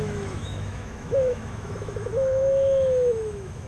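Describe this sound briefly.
Barbary dove (puter pelung) cooing.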